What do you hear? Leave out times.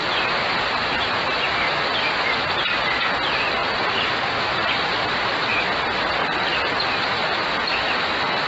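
Outdoor ambience through a trail camera's microphone: a steady hiss with a thin, even high insect tone, and scattered short bird chirps.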